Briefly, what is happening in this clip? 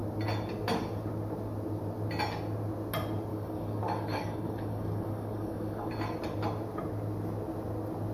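Scattered sharp metallic clicks and clinks of a hand wrench working the wheel nuts, over a steady low hum.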